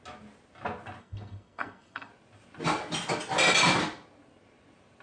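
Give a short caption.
Light knocks and clinks.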